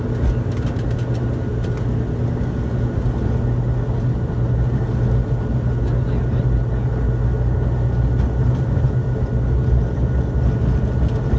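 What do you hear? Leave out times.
The ATR 72-600's Pratt & Whitney PW127M turboprop engines and propellers at takeoff power, heard from inside the cabin during the takeoff roll.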